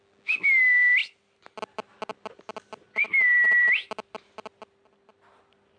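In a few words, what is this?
parakeet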